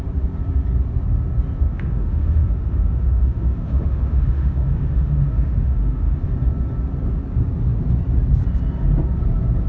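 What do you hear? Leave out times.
Moving Caltrain passenger car heard from inside the cabin.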